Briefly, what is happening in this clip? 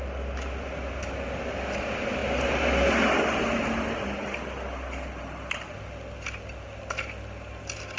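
Light knocks and scrapes of a hoe chopping into garden soil over a low steady rumble.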